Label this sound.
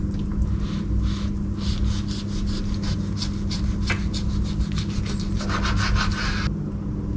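knife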